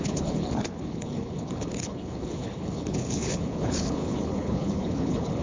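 Muddy fingers rubbing and scraping wet grit off a clay tobacco pipe bowl, a run of small irregular gritty clicks and scratches, over a steady low rumble.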